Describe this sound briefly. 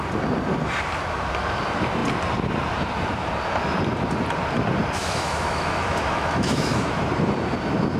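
Diesel locomotives running as they move slowly through a rail yard: a steady engine rumble with a thin high squeal from the wheels on the rails coming and going, and a few brief clicks.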